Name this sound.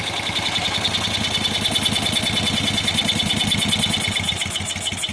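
motorcycle engine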